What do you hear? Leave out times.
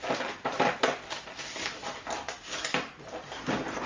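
Hurried rummaging in search of a key: household objects clattering and knocking irregularly as they are pushed aside and handled.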